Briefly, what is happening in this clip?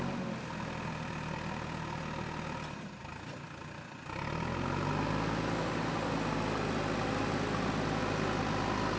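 JCB 3DX backhoe loader's diesel engine working as the machine drives up a heap of loose soil.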